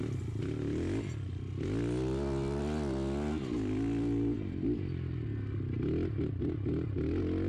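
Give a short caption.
Pitster Pro LXR 155 pit bike's single-cylinder four-stroke Z155 engine through an FMF exhaust, ridden on a dirt track: the engine revs up and down over and over with the throttle and gear changes, its pitch climbing and falling.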